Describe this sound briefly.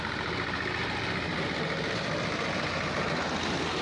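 Single-cylinder 5 hp diesel engine of a roller-type cylinder lawn mower running steadily as the mower is pushed across the lawn.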